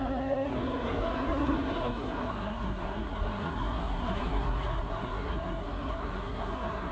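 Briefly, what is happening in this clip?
Honda SSM prototype roadster's engine pulling hard at high revs, its note climbing slowly.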